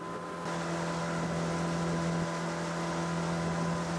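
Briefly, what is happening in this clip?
Speedboat's outboard motor running at speed with a steady drone, over the loud rush of water spray and wind.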